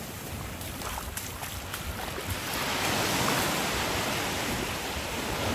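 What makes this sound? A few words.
ocean waves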